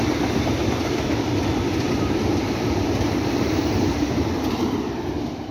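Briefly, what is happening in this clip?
Berlin U-Bahn small-profile train on line U2 passing close by on an open track: wheels on the rails and the running gear rumbling.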